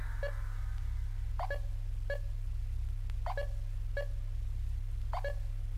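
Stripped-down techno passage: a sustained deep bass hum under a throbbing low pulse, with sparse short clicky blips dotted over it.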